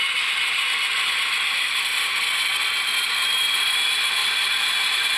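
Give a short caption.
HO scale model diesel locomotive running along the track: a steady mechanical whir of motor, gears and wheels, with a thin high whine that drifts slowly up in pitch.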